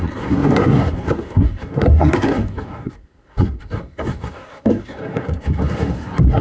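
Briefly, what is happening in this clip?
Sawn wooden boards being set down and stacked on a pile.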